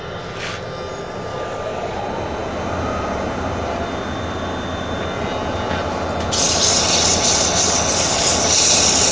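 A wood lathe's motor runs up to speed with a faint rising whine. About six seconds in, 180-grit sandpaper pressed against the spinning wooden goblet starts a loud, steady hiss.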